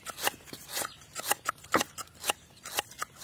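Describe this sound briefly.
A cleaver slicing through lemongrass and fresh ginger root and knocking on a wooden chopping board.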